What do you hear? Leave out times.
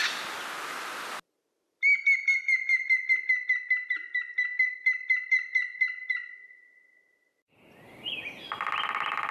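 A series of different woodpecker recordings with abrupt changes between them.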